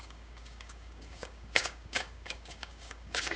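A deck of tarot cards being shuffled by hand. It is faint at first, then turns into a run of sharp card flicks and slaps in the second half.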